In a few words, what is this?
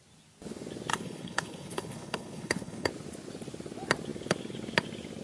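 stake tapping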